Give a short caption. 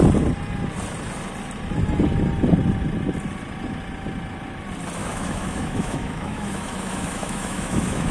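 Telehandler's diesel engine idling steadily.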